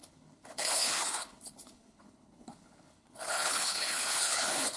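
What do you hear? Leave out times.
Blade of a Gocomma folding knife slicing through a sheet of paper in three strokes, each a short scraping hiss, the last one the longest. It is an edge test, and the blade cuts cleanly: sharp out of the box.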